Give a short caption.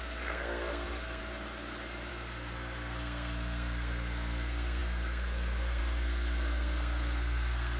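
Square-scrub orbital floor machine running steadily on hardwood: the electric motor hums while the pad screens the old finish before the floor is recoated.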